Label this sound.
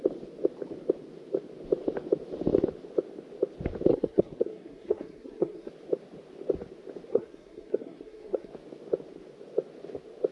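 underwater ticking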